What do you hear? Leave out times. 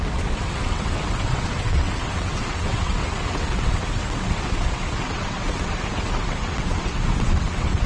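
Heavy monsoon rain pouring steadily onto a wet street and pavement, with a low rumble underneath.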